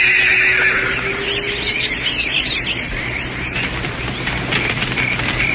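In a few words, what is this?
horse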